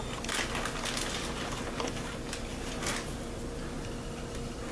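Clear plastic zip-top bag crinkling in a few short, faint rustles as dolls are pulled out of it, the clearest about half a second in and around three seconds in, then quiet room tone.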